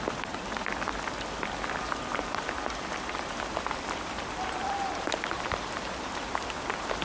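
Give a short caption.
Rain pattering: many sharp, irregular drop ticks over a steady hiss.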